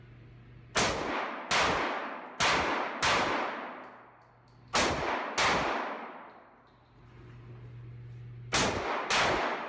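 A shot-timer start beep, then eight pistol shots fired as four quick pairs, each shot ringing out with a long echo in the enclosed indoor range.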